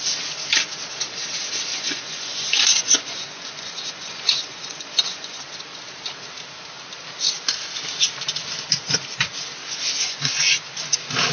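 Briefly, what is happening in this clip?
A sheet of colored copy paper being folded and creased by hand: irregular rustling and crinkling with short sharp crackles.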